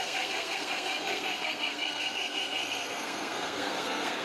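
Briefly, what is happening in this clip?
Metal lathe turning cast-iron pipe pieces: the machine runs steadily while the cutting tool squeals with high held tones over the noise of the cut.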